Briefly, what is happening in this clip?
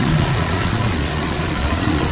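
A motor running steadily with a low, even hum while a heavy, fully loaded toolbox is pulled up onto a trailer by cable.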